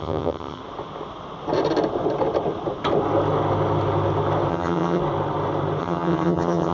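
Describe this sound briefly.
Steady rush of wind and white-water river below a bungee jump platform, broken by irregular knocks and rattles from the bungee rig.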